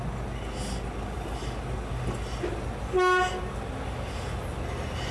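A single short locomotive horn toot, about a third of a second long, a little past halfway through. Under it, the steady low running of the diesel shunter's engine as it moves the power bogie.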